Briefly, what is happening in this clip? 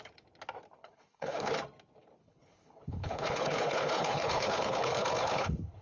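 Electric sewing machine stitching a seam through layered fabric in start-stop runs.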